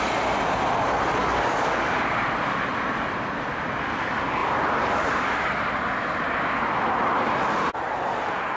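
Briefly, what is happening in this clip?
Loud, steady rushing vehicle noise with no distinct engine note, swelling and easing slowly.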